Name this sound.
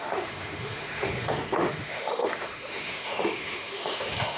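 footsteps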